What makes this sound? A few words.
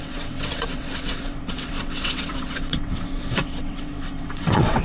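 knocks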